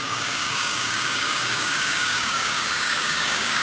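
Tap water running steadily from a bathtub spout with its diverter knob pulled up, a steady hiss. The diverter is worn and does not seal, so much of the water keeps pouring from the spout instead of going up to the shower.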